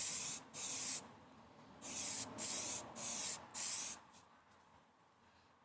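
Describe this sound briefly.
Aerosol spray can of primer hissing in short bursts, about seven in quick succession.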